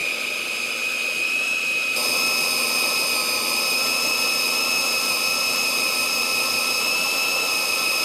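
Electric blender motor running at high speed as it purées ground meat and tapioca into meatball paste. It spins up quickly at the start, holds a steady high whine, and stops right at the end.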